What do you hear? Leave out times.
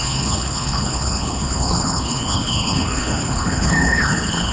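Outdoor ambience: a steady high drone of insects.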